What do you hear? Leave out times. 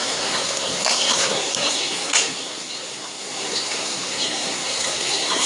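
Shallow running river water splashing and sloshing as a fish is handled and cleaned in it.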